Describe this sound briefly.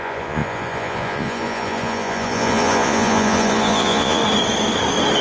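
Renfe electric multiple unit passing close at low speed.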